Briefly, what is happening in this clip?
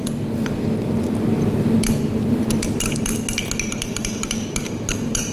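Light scattered clinks and taps of a small glass jar and a metal spoon against glass as thick vanilla paste is poured and scraped out over a glass bowl, over a steady low hum.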